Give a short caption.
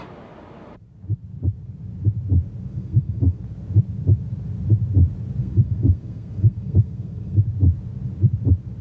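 Crickets chirping briefly.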